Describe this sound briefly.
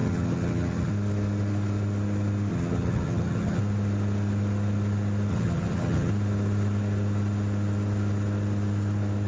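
Cabin sound of a De Havilland Canada Dash 8 Q400 turboprop climbing out at takeoff power: the propellers' steady, deep drone, a strong low hum with a ladder of overtones, under a thin high whine and a rushing hiss.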